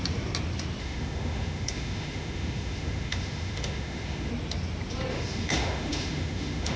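Small screws and parts being fitted by hand into a salt mill's lower assembly: a few faint, scattered clicks, the sharpest about five and a half seconds in.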